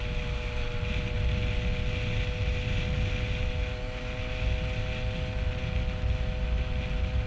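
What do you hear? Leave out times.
Peugeot 103 moped's single-cylinder two-stroke engine running at a steady cruising speed, heard from the rider's helmet with wind buffeting the microphone.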